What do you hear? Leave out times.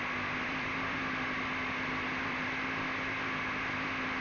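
Steady, unchanging hum with a constant low tone, picked up on the crashed quadcopter's onboard camera feed as it lies in the grass.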